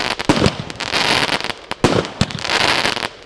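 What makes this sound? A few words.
fireworks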